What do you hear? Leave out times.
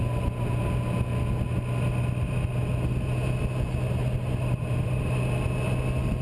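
Yamaha R6's inline-four engine running at a steady cruising speed with wind rush over the microphone, its pitch holding nearly constant.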